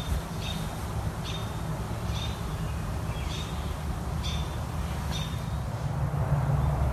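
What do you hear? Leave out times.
Small birds chirping in short, repeated high notes.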